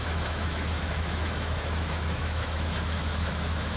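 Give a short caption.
Combine harvester working through standing wheat: a steady low engine drone under an even hiss from the running machine.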